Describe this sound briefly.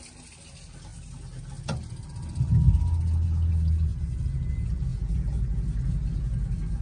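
Tap water running into a sink.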